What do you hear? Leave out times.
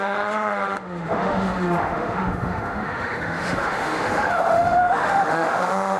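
A drift car's engine is held at high revs, its pitch wavering up and down as the throttle is worked, while the rear tyres screech through a long, smoking drift.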